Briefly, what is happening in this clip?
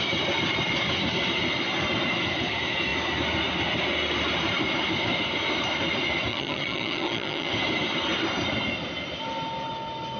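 A level crossing's warning signal sounds two alternating tones, while a locomotive-hauled passenger train approaches.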